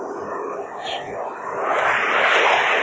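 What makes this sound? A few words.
whispering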